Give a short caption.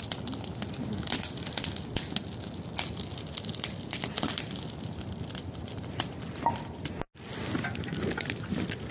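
Wood stove being lit: irregular sharp cracks and clicks, with tearing and crumpling from the kindling and tinder.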